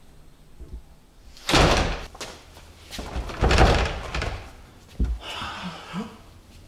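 A door slamming shut, with a loud thud about one and a half seconds in and a second, heavier thud about two seconds later, each ringing on briefly, followed by fainter knocks.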